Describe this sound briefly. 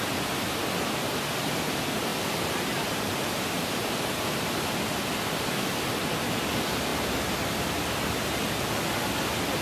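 Tinau River in flood: the steady, dense rush of fast, turbulent floodwater.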